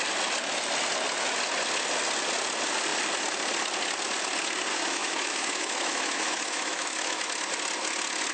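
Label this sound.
aircraft engine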